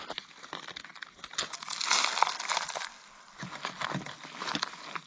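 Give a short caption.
A plastic zip-top bag crinkling as dried food is shaken out of it into a camp pot.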